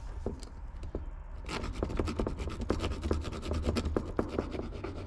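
Bare hacksaw blade sawing with quick short strokes down the slit in a KTM 50 carburetor's clamping collar, widening it for more clamping force. A few light handling clicks come first, and the steady rasping strokes start about one and a half seconds in.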